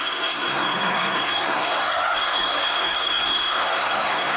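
Cordless 18V drill running a small end mill, cutting a shallow notch into the edge of a metal machine casing. Its motor whine starts abruptly and holds steady throughout.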